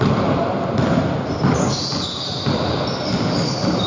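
Basketball play on a hardwood gym floor: the ball is dribbled and players' shoes run and thud, echoing in a large hall. High sneaker squeaks join in from about halfway through.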